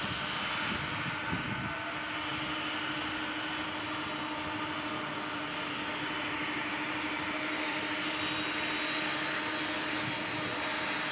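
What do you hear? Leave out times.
Twin-engine jet airliner's turbofan engines on approach and landing.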